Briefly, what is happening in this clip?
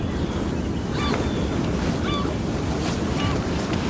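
Steady background ambience with a wind-like hiss and a few faint, short high-pitched sounds scattered through it.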